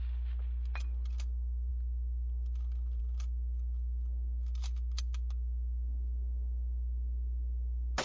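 A single loud rifle shot through a muzzle brake near the end, with a short ringing tail. Before it come a few faint clicks and knocks, and a steady low hum lies underneath.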